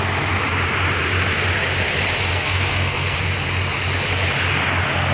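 Small rock-garden waterfall cascading over stones into a pond, a steady rushing splash, with a steady low hum underneath.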